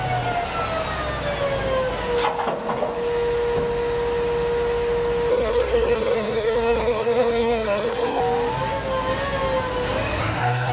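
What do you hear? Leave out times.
Giant mining dump truck running, with a high steady whine over a low engine rumble.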